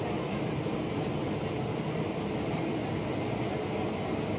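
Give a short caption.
Steady cabin noise inside a Boeing 777-200ER on approach: engine and airflow rumble, even and unchanging, with a faint steady hum.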